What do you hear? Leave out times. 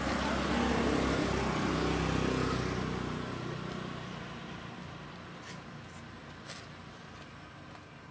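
A motor vehicle passing on the road.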